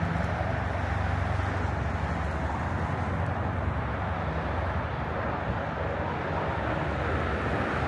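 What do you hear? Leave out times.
Steady low rumble of city traffic, with no sudden sounds.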